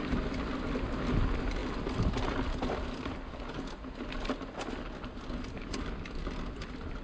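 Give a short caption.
Cross-country mountain bike ridden over a dirt singletrack covered in dry leaves: tyres crunching and rumbling on the dirt and leaf litter, with the bike rattling and knocking over bumps.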